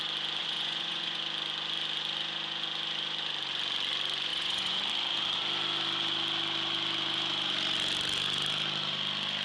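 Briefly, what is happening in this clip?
Small engine of a stripped-down riding lawn tractor running steadily.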